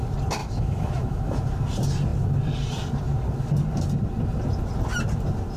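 Running noise heard from inside a JR 681 series electric train car: a steady low rumble of the wheels on the rails, with a few sharp clicks.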